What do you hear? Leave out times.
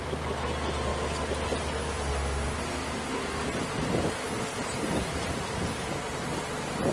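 Shantui bulldozer's diesel engine running steadily under load, with several louder knocks and clatter as it works.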